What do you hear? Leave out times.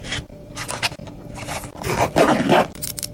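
Light tapping, scratching and crinkling as fingers handle a small plastic zip pouch and a holographic vinyl Real Littles mini backpack.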